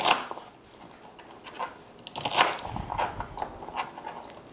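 Kitchen knife cutting through raw asparagus spears on a plastic cutting board: irregular crisp crunches with knocks of the blade on the board, the loudest just after the start.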